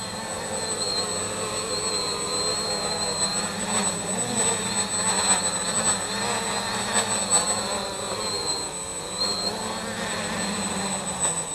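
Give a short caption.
3D-printed quadcopter's electric motors and propellers buzzing as it hovers, the pitch wavering up and down with the throttle.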